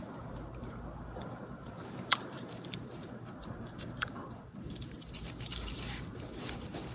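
A small dog faintly chewing a soft jerky strip treat taken from a hand, with two sharp clicks, one about two seconds in and one near six seconds.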